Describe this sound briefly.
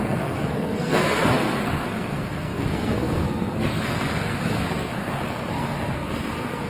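Ice hockey game sounds echoing in an indoor rink.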